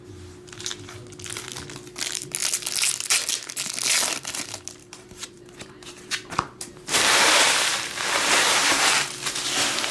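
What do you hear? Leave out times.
Foil Pokémon booster pack wrappers crinkling and tearing as packs are ripped open by hand.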